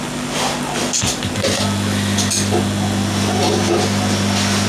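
Steady hum of a running desktop computer that shifts to a lower, stronger pitch about one and a half seconds in, with a few sharp clicks on top.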